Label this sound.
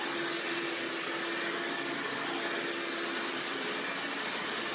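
vacuum cleaner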